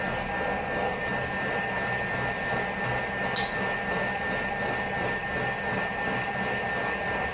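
A steady mechanical hum with a few constant tones in it. About three seconds in comes a single sharp click of metal tongs against a ceramic bowl.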